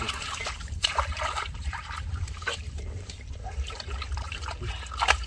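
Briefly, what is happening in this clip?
Hands splashing and sloshing through shallow muddy water in quick, irregular strokes, while groping for fish by hand. A steady low rumble runs underneath.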